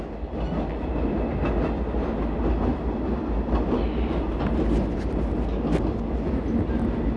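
Commuter train running, heard from inside the passenger carriage: a steady rumble with a few sharp clicks scattered through it.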